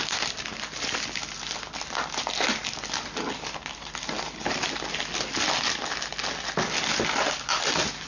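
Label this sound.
plastic wrap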